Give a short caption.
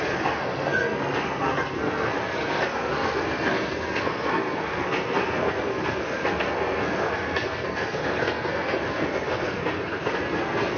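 Freight train's covered hopper cars and tank cars rolling past close by, steel wheels running steadily over the rails with a scatter of small clicks.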